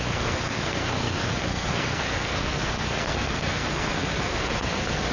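Steady hiss with a few faint clicks: the background noise of an old film soundtrack between spoken lines.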